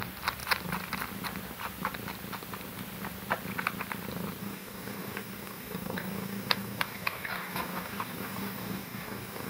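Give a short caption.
Domestic cat purring steadily, with many small quick clicks as a young cat suckles.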